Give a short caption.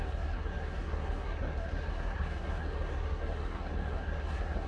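Pickup truck engine idling steadily.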